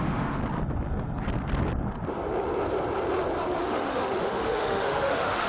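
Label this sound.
jet engine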